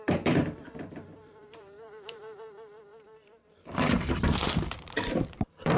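A fly buzzing with a wavering pitch for about three and a half seconds. Then loud crinkling of a plastic bin liner as a hand reaches into the bin, with a sharp click near the end.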